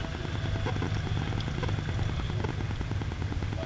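A car engine idling steadily nearby: a low rumble with a quick, even pulse.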